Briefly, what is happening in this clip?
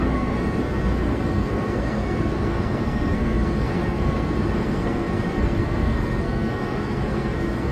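A Washington Metro 3000-series train pulls out of the station. It starts with a low steady rumble.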